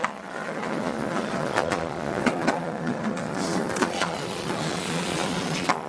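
Skateboard wheels rolling over a concrete walkway: a steady rumble, broken by sharp clacks every second or so as the wheels cross seams in the concrete.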